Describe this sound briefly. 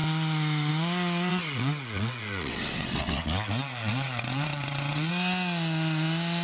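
Petrol Stihl chainsaw cutting through a log at full throttle, its engine note holding steady under load.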